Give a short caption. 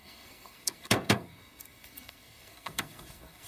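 Knocks and thumps against the metal of an aluminum boat.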